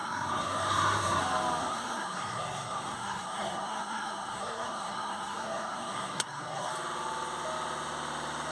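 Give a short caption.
Range Rover Evoque diesel engine held at a steady raised speed of about 2500 rpm by a pedal depressor, flushing DPF cleaning fluid out through the exhaust.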